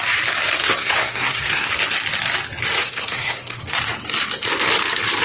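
Clear plastic bag crinkling and crackling as it is handled and pulled open by hand to unwrap a fishing reel, a steady run of small crackles.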